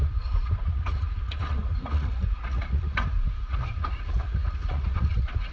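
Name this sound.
footsteps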